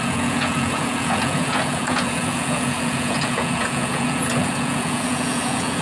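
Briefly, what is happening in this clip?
JCB 3DX Super backhoe loader's diesel engine running steadily as the backhoe arm digs, with a few knocks from the bucket and arm.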